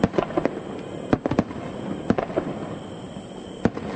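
Aerial firework shells bursting in an irregular series of sharp bangs, several in quick succession in the first second and a few more spread through the rest.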